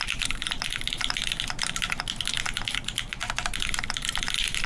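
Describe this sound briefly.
Steady, fast two-handed typing on an LZ Phase mechanical keyboard with lubed H1 switches, a full carbon-fiber plate and GMK keycaps: a dense, continuous stream of key clacks with only a few brief pauses.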